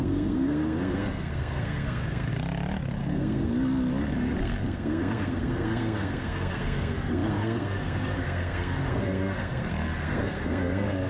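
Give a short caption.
Dirt bike engine ridden hard off-road.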